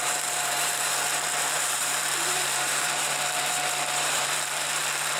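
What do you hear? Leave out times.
Mini ladybird desktop vacuum cleaner's small electric motor running steadily with a whine.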